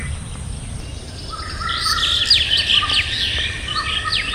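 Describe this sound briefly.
Farm animal sounds.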